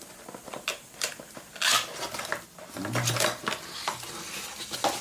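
Cardboard product box being opened by hand: fingers picking at the seal with small clicks and scrapes, one louder sharp rip about two seconds in, and the card lid rustling as it swings open.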